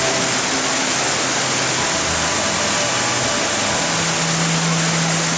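Yudaki waterfall: a loud, steady rush of water cascading down a broad rock face into its pool.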